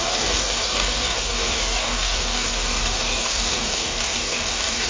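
Raw chicken pieces sizzling steadily in hot fat in a sauté pan over medium heat as they start to brown.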